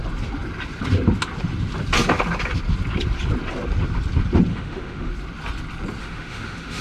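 Fishing boat under way at low speed: a steady low rumble of wind on the microphone and water against the hull, with a few brief knocks and a sharper clatter about two seconds in.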